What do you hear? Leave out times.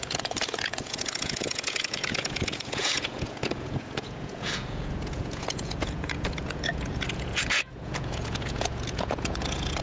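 Metal tool work at a car's front wheel: a lug wrench clicking and rattling on the wheel nuts and a hydraulic floor jack being pumped, a long run of small metallic clicks and knocks.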